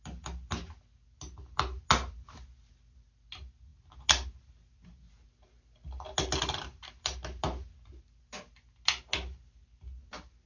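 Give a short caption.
Plastic LEGO bricks clicking and snapping together under the fingers, with pieces tapped and set down on a tabletop in an irregular run of small clicks.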